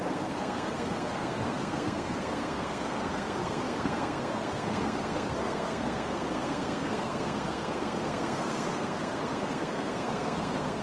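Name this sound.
wind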